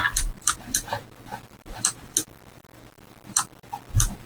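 About a dozen faint computer mouse and keyboard clicks, scattered irregularly, against near silence.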